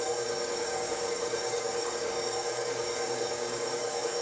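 Electric stand mixer running steadily, its motor giving an even whine as the beater turns in a stainless steel bowl, combining the liquid ingredients for bread dough: warm water, honey, salt, olive oil and yeast.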